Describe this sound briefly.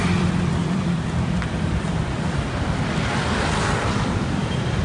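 Street traffic noise: a steady low rumble of road vehicles, with several vehicles swelling louder as they pass.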